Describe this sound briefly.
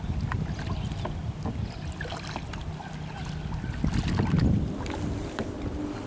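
Kayak on a lake: small splashes and drips of water from paddling over a low steady hum.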